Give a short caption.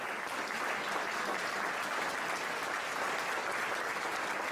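A large audience applauding steadily and at length, a standing ovation with many hands clapping at once.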